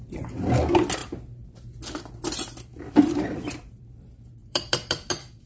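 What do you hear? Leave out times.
Metal spoons scraping and clinking against a glass mixing bowl as a salmon patty mixture is stirred.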